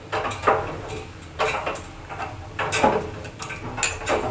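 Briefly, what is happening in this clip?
LG front-loading washing machine on a cold sportswear cycle, its drum turning and tumbling a load of bags.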